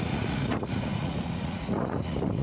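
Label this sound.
road traffic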